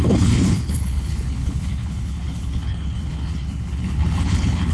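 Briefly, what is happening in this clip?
6.5 Detroit turbo-diesel V8 in a Chevy K2500 plow truck, running straight-piped under load while plowing snow, its deep exhaust swelling and easing as the truck drives past and comes back.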